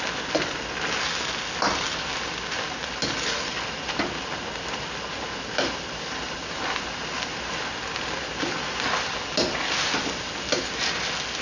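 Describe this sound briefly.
Shrimp and yellow rice sizzling in a stainless-steel wok while a spatula stirs and turns it, with irregular sharp knocks and scrapes of the spatula against the pan.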